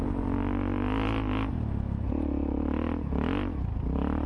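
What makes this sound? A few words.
motorcycle engine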